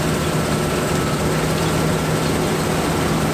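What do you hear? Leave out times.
John Deere T670i combine harvester running while it cuts flat oats: a loud, steady machine drone with a low hum.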